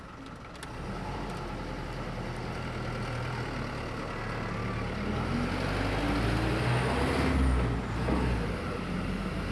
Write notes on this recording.
Small village, In the vicinity of the temple, Zoom H2n MS +XY